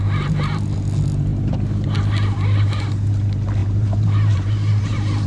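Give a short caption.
Steady low hum of an idling boat motor.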